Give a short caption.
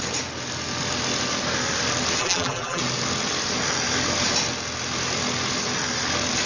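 Automatic bag stitching machine running steadily.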